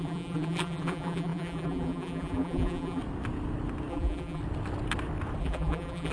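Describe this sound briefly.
Mountain bike ridden fast down a dirt trail, heard from a helmet camera: steady rushing tyre and wind noise with frequent clicks and rattles from the bike over bumps.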